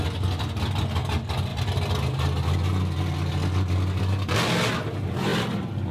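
Chevrolet Silverado single-cab pickup engine running as the truck drives past. It gives a steady low engine note, with two short rushes of noise about four and five seconds in.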